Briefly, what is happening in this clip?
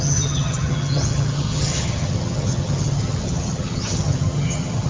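Steady low rumble.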